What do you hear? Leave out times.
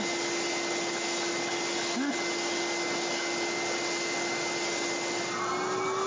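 Vacuum cleaner running steadily with a constant hum and high whine as its hose nozzle is worked over a cat's fur.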